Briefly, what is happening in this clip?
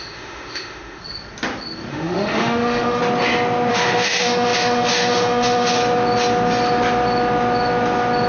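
A click.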